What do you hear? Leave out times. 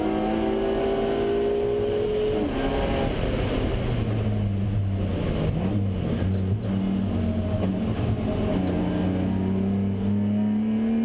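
BMW E36 M3's straight-six engine at full throttle on track, heard inside the cabin.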